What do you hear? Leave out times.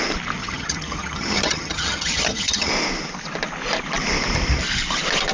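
Scattered knocks and rustles of fishing gear being handled in a small boat, over a steady hiss of water around the hull.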